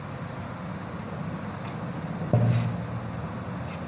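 A steady, noisy background hum of the kind traffic makes, with a brief, louder low sound about two and a half seconds in.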